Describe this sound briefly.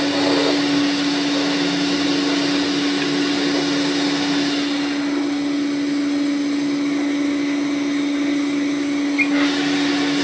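Metal lathe running with a steady motor hum and a hiss while a turning tool cuts a metal workpiece.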